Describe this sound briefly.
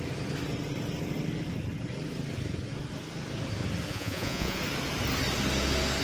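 Steady road traffic noise, with vehicle engines rumbling low.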